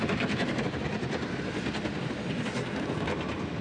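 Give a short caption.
Cloth brushes of a tunnel car wash scrubbing over the car along with water spray, heard from inside the cabin.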